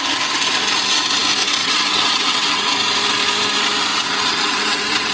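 Countertop blender with a glass jug running steadily at its highest speed, pureeing orange peels in water.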